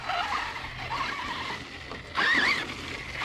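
Arrma Notorious RC monster truck's brushless motor whining as the truck drives off across grass, its pitch wavering and climbing with the throttle. There is a louder, higher burst a little before two and a half seconds in.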